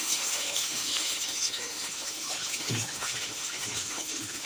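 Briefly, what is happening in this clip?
Beaten egg sizzling as it is poured into a hot oiled frying pan of noodles.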